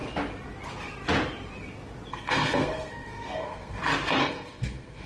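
Kitchen knife chopping red onion on a plastic cutting board: sharp knocks at uneven intervals, several in quick pairs.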